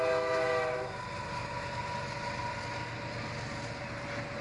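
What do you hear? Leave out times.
Freight train approaching, its low rumble building steadily louder.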